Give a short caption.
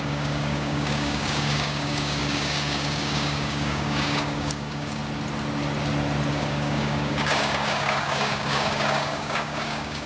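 A wood chipper's engine running steadily.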